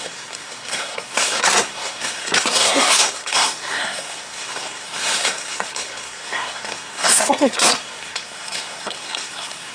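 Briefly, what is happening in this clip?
A Newfoundland dog ripping and rustling brown wrapping paper and hay as it tears open a parcel, in irregular bursts of tearing with quieter rustling between.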